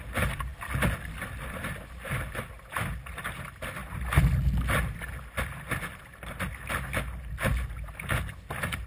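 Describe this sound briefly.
Choppy water splashing and slapping against the bow of a Sunfish sailboat's hull as it sails, in irregular bursts, with wind rumbling on the microphone.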